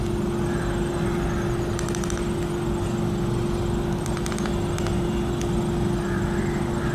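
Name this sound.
hum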